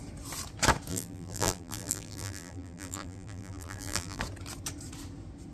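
Paper rustling and a few light clicks and taps as a small paper planner sticker is handled and laid on the page.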